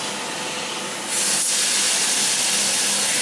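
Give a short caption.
A tyre building drum machine under test runs with a steady hum.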